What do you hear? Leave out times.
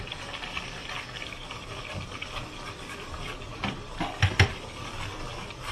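Water boiling in an open steamer pot, a faint steady bubbling.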